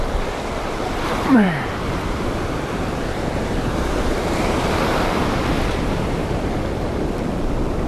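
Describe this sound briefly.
Ocean surf breaking and washing up a beach in a heavy swell, rising and falling in slow surges.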